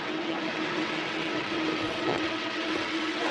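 Steady drone of a small propeller plane in flight, heard from inside the cockpit: an even rush with one constant hum.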